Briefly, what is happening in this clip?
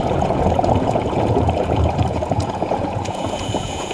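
Scuba regulator breathing underwater.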